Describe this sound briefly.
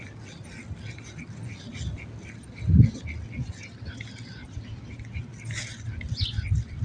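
Small birds chirping outdoors in short, scattered high calls.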